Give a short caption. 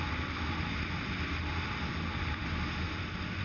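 Dirt bike engine running hard at high revs.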